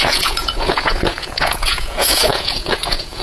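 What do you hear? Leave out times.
Close-miked chewing of cold-dressed tilapia fish skin rolls, a dense run of crisp crunching and crackling bites that goes on without a break.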